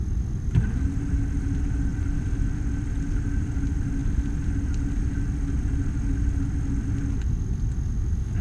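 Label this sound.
engine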